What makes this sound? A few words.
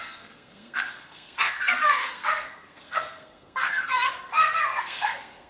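dog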